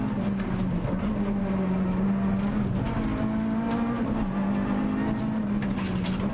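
Renault Clio Sport rally car's engine heard from inside the cabin, running hard along the stage with a steady pitch that dips briefly a few times, with scattered short knocks over it.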